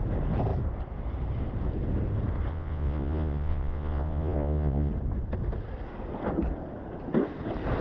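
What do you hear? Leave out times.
Wind buffeting the microphone with a steady low rumble, over rushing and splashing water as a wingfoil board moves across choppy sea.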